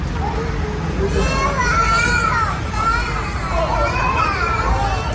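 Several children's voices talking and calling out, with a steady low background rumble.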